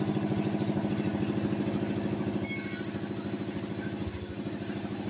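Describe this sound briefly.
T 36 band sawmill running steadily while sawing sengon logs. Its machinery makes a continuous mechanical drone under a high steady whine.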